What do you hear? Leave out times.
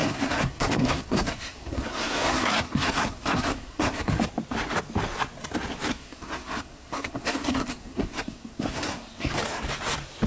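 A foam insert being pushed and settled by hand into a hard rifle case: irregular rustling and scuffing of foam rubbing against foam and the case walls, with scattered soft knocks.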